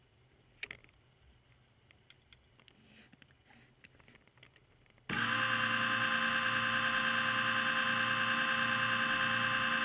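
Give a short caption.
Underwater scooter (diver propulsion vehicle) motor running with a steady whine, heard underwater.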